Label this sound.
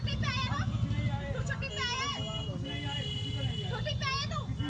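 shouting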